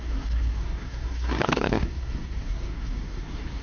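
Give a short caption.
Steady rain falling, an even hiss of drops over a low rumble.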